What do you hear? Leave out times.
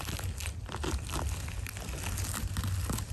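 Dry forest-floor litter of needles, twigs and moss crackling and rustling under a hand as a mushroom is worked loose and picked.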